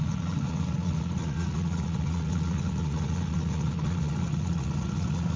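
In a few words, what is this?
car engine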